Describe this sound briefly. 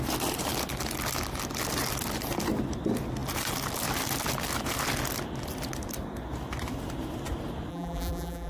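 Clear plastic parts bags crinkling and rustling as they are handled and pulled out of a small cardboard box, in irregular bursts with a few sharper knocks.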